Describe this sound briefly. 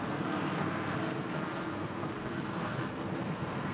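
The Pratt & Whitney F100 turbofan of an X-47B unmanned flying-wing jet running at launch power on the carrier's catapult.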